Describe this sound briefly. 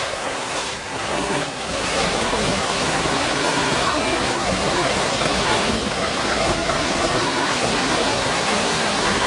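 Ocean surf breaking and washing through the shallows of a sandy beach: a steady rushing noise with no pauses.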